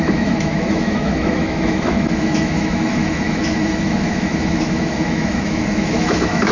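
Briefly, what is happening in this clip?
A metal ladle clinking and scraping against an iron kadhai as chicken curry is stirred, in irregular sharp clinks over a steady kitchen roar with a thin high whine.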